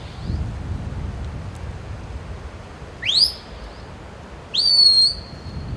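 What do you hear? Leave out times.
Sheepdog handler's whistle commands: two short rising whistles.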